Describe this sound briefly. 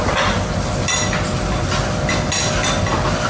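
Metal utensils clinking and scraping against plates and cookware at a teppanyaki meal, about a dozen sharp clinks at irregular intervals over a steady background hum.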